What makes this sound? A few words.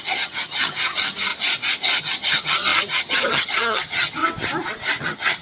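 hand saw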